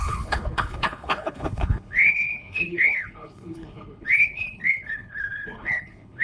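Cockatiel whistling a tune: a run of clear whistled notes, several arching up and then down in pitch, beginning about two seconds in. Before the whistling, a short noisy stretch.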